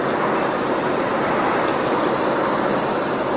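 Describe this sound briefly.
Steady rushing road noise of a moving car heard from inside it: tyres on the road and the engine running, with no sudden events.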